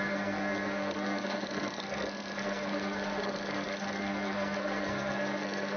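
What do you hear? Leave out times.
Sewing machine running steadily as it stitches around the edge of a leather coaster, its motor humming under the rapid stitching.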